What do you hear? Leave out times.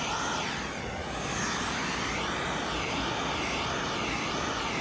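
Plumbing torch flame burning steadily with a continuous roaring hiss while it heats a brass fitting for soldering, the tone wavering slightly as the flame is moved over the fitting.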